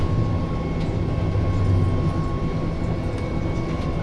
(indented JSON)
{
  "title": "l'viv, trolleybus ride - line 10 from sykhiv to the university (part III)",
  "date": "2009-08-25 09:28:00",
  "latitude": "49.84",
  "longitude": "24.02",
  "altitude": "282",
  "timezone": "Europe/Kiev"
}